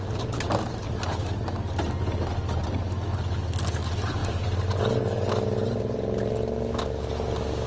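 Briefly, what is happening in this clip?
Honda Pioneer side-by-side's engine running at low trail speed on a rough dirt track.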